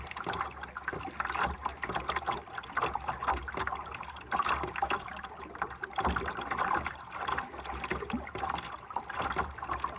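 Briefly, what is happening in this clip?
Water rushing and splashing along a sailing boat's hull as it moves under sail. It is a steady, churning wash with constant small splashes and no engine.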